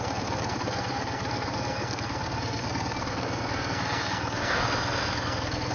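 Motorcycle engine running steadily at low revs, with a slight swell about four and a half seconds in.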